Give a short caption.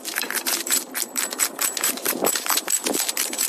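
Gravel and small stones clicking, rattling and scraping as stony ground is cleared by hand and with a long-handled tool, a quick run of small knocks.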